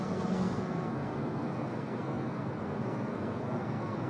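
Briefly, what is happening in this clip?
Steady, even rushing background noise of a large indoor hall, with no distinct events.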